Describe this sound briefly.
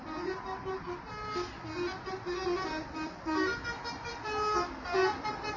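Bus telolet horn, a multi-tone air horn, playing a tune of quick stepped notes again and again.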